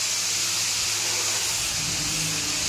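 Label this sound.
hiss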